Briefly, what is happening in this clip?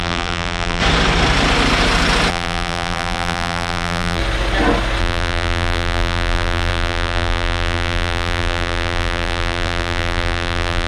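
Diesel engine of a flatbed tow truck running steadily.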